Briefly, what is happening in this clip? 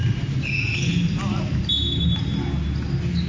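Basketball game in play: the ball bouncing on a hard court amid players' and spectators' shouts and chatter, in a reverberant covered hall.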